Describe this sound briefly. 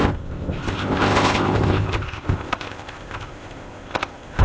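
Car engine and road noise picked up by a dashboard camera inside a moving car, with scattered sharp clicks and knocks.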